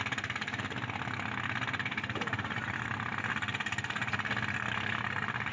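Small boat engine idling steadily, with an even, rapid pulse.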